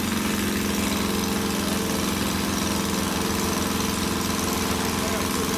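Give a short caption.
Miniature in-line four-cylinder model engine, a hand-built replica of the Gipsy Moth aero engine, running steadily with a rapid even firing beat.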